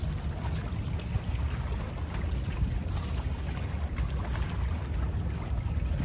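Small bay waves lapping and splashing at the water's edge over a steady low rumble of wind on the microphone, with a slightly fuller splash near the end.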